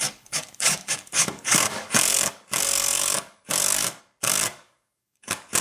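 Cordless impact driver running a lag bolt through a steel TV-mount bracket into the wall in repeated trigger bursts: a quick string of short bursts, then several longer ones of about half a second, until the bolt is snug.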